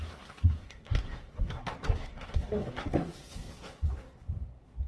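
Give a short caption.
Kitchen handling sounds: dishes and utensils knocking and clinking on a counter.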